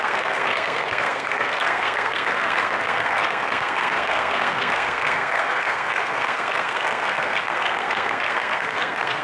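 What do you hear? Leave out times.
An audience applauding.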